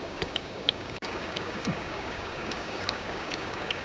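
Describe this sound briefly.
Small, irregular crackling clicks of salak (snake fruit) being peeled and eaten by hand, over a faint steady hiss of a stream.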